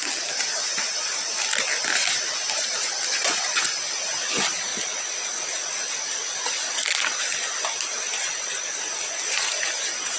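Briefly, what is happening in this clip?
Steady high-pitched drone of forest insects, with scattered sharp clicks and crackles.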